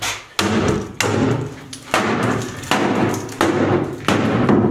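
Hammer blows breaking apart the wooden shelves of a bookcase: about eight sharp strikes, roughly one every three-quarters of a second, each leaving a brief clatter of the wood.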